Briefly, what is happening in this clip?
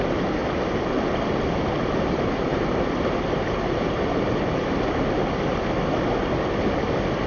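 Mountain stream rushing steadily over boulders and a small cascade.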